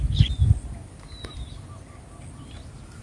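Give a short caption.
Woven bamboo fish trap being lifted, turned and set down on grass.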